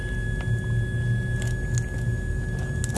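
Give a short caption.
Steady high-pitched whine from a toroidal transformer pulsed by a signal generator at about 1.6 kHz, with a low electrical hum beneath. A few faint clicks come as magnets are moved on the core.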